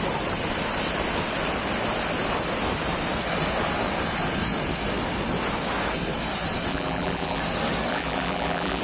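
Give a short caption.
Twin Otter seaplane turboprop engines running: a steady, loud rush with a high turbine whine.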